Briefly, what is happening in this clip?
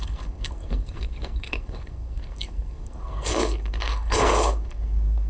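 Close-miked eating of thick kalguksu noodles.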